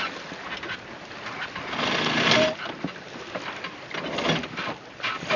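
Wind rushing over a sailboat under sail and buffeting the microphone, in uneven gusts with the strongest about two seconds in. Scattered short clicks and knocks and a few brief squeaks come from the boat's gear.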